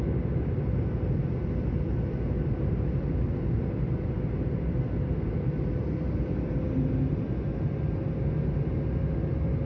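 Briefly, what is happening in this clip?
Jet airliner cabin noise beside the wing-mounted turbofan engine during the approach.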